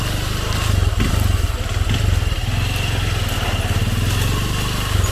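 Motorcycle engine running steadily at low revs while the bike rides slowly over a rough, broken track, with a few faint knocks about half a second in. A voice starts just at the end.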